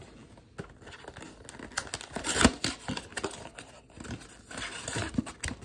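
Empty cardboard trading-card box handled and turned over in the hands: scattered rustling and crinkling with light knocks and scrapes, the sharpest knock about two and a half seconds in.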